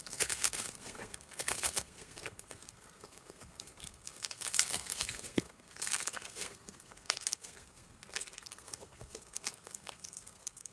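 Soft puffy slime squeezed and pulled apart by hand, crackling and tearing in irregular bursts of fine pops.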